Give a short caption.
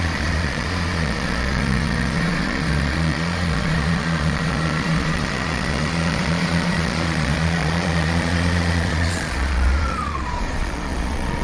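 Diesel train's engine running.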